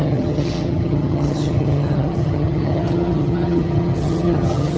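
Stadler FLIRT ETR 170 electric multiple unit under way, its traction motors whining in one steady tone that rises slowly as the train gathers speed, over a constant low running rumble.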